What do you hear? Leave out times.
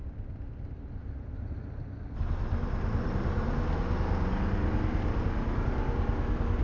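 City bus engine and road noise heard from on board: a low steady rumble.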